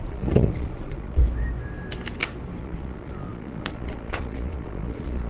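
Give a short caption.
Hard plastic clicks and knocks as AA batteries are handled and fitted into the battery compartment in a plastic toy gun's grip: half a dozen separate sharp clicks.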